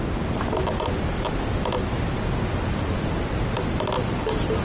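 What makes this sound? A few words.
plastic sleeve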